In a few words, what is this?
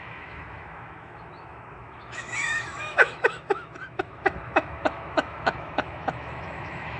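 animal call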